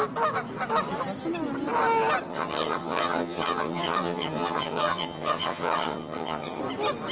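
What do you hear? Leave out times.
A flock of Canada geese honking, many short calls overlapping one another without a break.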